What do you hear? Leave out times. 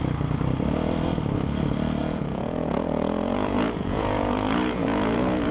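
Kawasaki KX450F single-cylinder four-stroke motocross engine under way, its pitch rising and falling again and again as the throttle is worked, heard from a helmet-mounted camera. A few short knocks come through as the bike rides over rough ground.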